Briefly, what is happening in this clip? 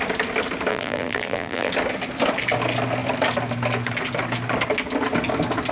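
Rain falling hard and splashing onto hard surfaces close by: a dense, uneven patter of drips and ticks, with a faint steady hum underneath.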